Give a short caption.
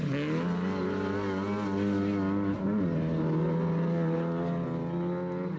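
Lada 2107 rally car's four-cylinder engine driven hard on loose dirt, its pitch repeatedly climbing under full throttle and dropping sharply at gear changes and lifts, several times.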